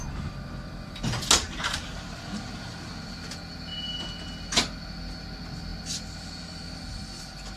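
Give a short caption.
Citadis 302 tram standing at a stop: clunks and knocks of the doors and equipment over a steady hum.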